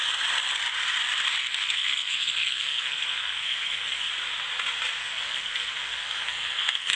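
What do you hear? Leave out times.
HO scale electric model train running on sectional track: a steady mechanical whir and rattle from the small locomotive motor and wheels, growing louder and softer as the train circles nearer and farther away.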